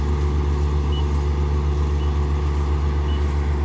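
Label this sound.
combine harvester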